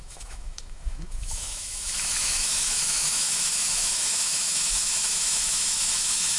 Water spray gun 2
Water gun garden hose